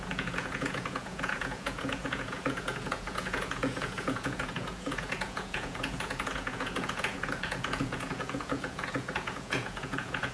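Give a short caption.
Typing on a Keydous NJ68 mechanical keyboard fitted with lubed and filmed Gateron Milky Yellow linear switches in black bottom housings.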